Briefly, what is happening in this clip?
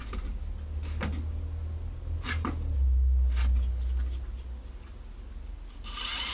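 A few light knocks and clicks of handling.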